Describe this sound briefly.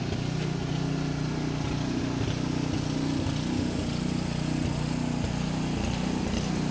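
Snowblower engine running steadily, a continuous drone.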